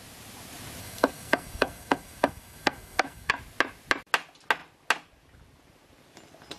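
A hand tool striking wood in a run of about a dozen sharp knocks, roughly three a second, that stop about four and a half seconds in.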